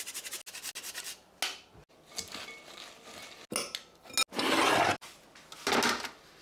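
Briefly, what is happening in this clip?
Close-up kitchen handling sounds: a series of sharp clinks and knocks from dishes and utensils.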